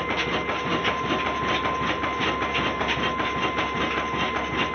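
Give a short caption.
Old stationary diesel engine running steadily: a dense, even mechanical clatter, with a steady whistle-like tone throughout.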